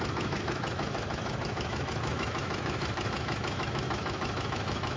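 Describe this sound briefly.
Sewaiyan (vermicelli) extruding machine running steadily, its rotating screw pressing dough through the die.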